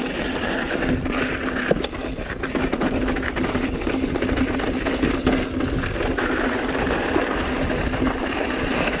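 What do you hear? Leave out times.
Mountain bike rolling over a loose, rocky dirt trail: a steady crunch of tyres on gravel and a rattle of the bike over stones, with a steady low hum underneath.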